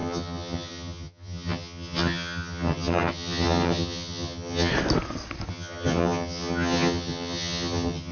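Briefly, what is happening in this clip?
Scattered light clicks and knocks of steel parts being handled during assembly, over a steady low hum.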